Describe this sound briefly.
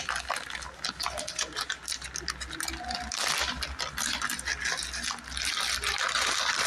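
Plastic packaging bags and a cloth pouch rustling and crinkling in irregular spells as they are handled and unwrapped.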